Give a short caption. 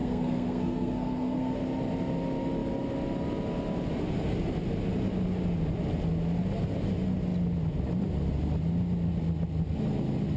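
MGB GT V8's Rover V8 engine racing under load, heard from inside the cabin, its revs climbing and dropping through gear changes and corners.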